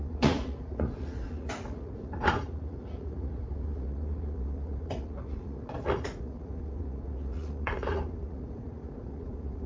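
Knife blade knocking on a wooden cutting board as maraschino cherries are sliced in half: several light, irregularly spaced knocks over a faint low hum.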